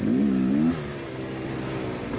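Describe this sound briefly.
Beta X Trainer 300 two-stroke dirt bike engine under repeated short bursts of throttle.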